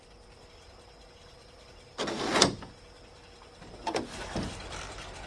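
A wooden plank door being unlatched and opened: a loud sliding scrape of the iron latch about two seconds in, then a few short clunks as the door is pulled open.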